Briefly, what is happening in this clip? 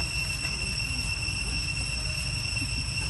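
A steady high-pitched insect drone of three tones stacked one above another, over a constant low rumble.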